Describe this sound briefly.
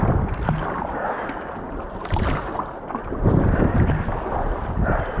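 Wind buffeting the microphone over the rush and splash of choppy sea water against a Fenn Bluefin S surfski being paddled downwind.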